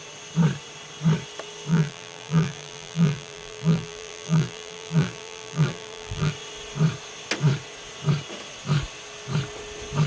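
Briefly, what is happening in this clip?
A lion roaring.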